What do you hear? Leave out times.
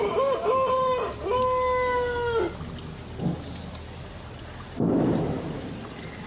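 A baby macaque crying.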